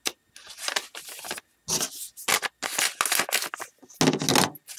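A plain white paper envelope being opened and its contents handled: a run of short paper rustles, scrapes and tearing sounds, the loudest about three and a half seconds in.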